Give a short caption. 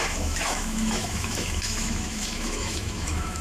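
A spoon stirring a thick kootu curry of vegetables, chickpeas and coconut in a nonstick pan, with irregular clicks and scrapes where the spoon knocks the pan. Under it are a faint sizzle and a low steady hum.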